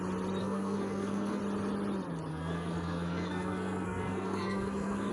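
Crawler bulldozer's diesel engine running as the machine pushes earth and rock with its blade: a steady drone whose pitch drops slightly about two seconds in.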